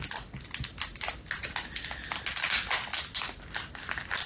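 Foil Pokémon booster pack wrapper crinkling as it is handled and opened, a quick run of small irregular crackles and clicks.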